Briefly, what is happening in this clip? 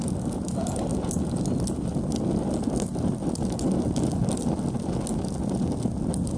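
Wood campfire burning with tall flames.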